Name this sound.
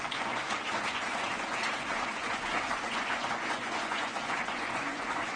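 audience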